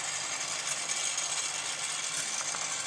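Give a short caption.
Small electric motor of a Lionel toy-train belt conveyor loader running and driving its belt.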